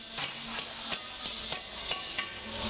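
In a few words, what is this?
arc welding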